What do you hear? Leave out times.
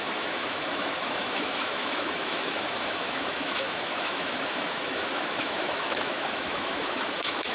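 Wooden pestle pounding red chillies in a mortar.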